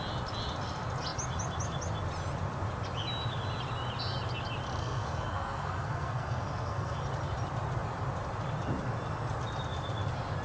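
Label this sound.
birds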